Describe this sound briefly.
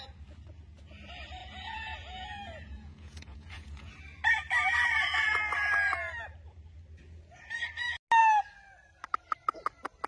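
Gamecocks crowing over and over, one long crow after another from several birds, with bursts of rapid clicking between some of the crows.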